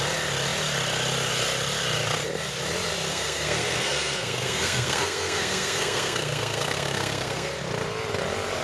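KTM enduro dirt bike's engine running through a muddy rut, its revs wavering up and down a little as the bike is worked up the slope.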